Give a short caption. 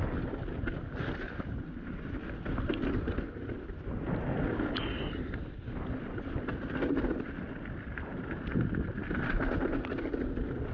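Mountain bike riding a wet, rough trail, heard through a chest-mounted GoPro: wind buffets the microphone over the rumble of the tyres, with frequent knocks and rattles from the bike.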